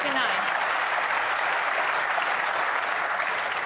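Audience applauding in a snooker arena: steady clapping that swells just before and dies away just after.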